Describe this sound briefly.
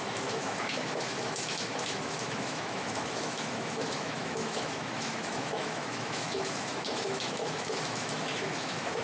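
Steady rain falling, with individual drops striking close by in scattered sharp ticks.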